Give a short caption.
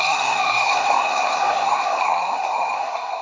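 A man taking two slow, deliberate deep breaths close to the microphone.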